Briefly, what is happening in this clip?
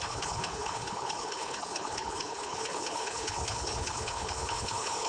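International Harvester 392 V8 running on fuel poured into the carburetor, with a rapid, even ticking over the engine note. The ticking is the light IH lifter tick of hydraulic lifters not yet pumped back up after years of sitting.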